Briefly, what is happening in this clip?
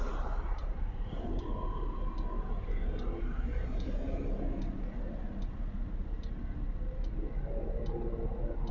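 Motorcycle engine idling steadily while stopped in city traffic, with a low rumble from the surrounding cars' engines.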